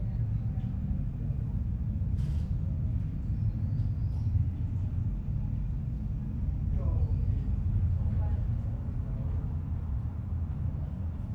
Berlin Bürknerstr., backyard window - evening ambience
world listening day, sounds lost and found: this place is already a personal sonic archive...
(SD702, MKH8020)
Berlin, Germany, 18 July 2016, ~22:00